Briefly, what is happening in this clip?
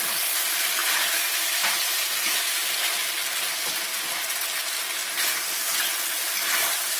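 Beef and pineapple sizzling steadily in a stainless-steel wok, with a metal spatula stirring and scraping the pan.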